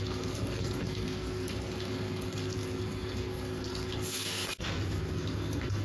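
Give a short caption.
Hot oil in an iron kadai sizzling and bubbling steadily as batter deep-fries, with fine crackling and a faint steady hum underneath.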